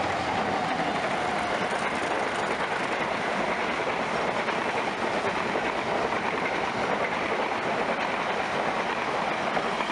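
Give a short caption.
Diesel-hauled passenger train passing at speed: locomotive and coaches running over the rails.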